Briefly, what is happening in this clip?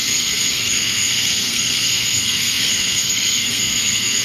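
Night insect chorus: a steady high trill.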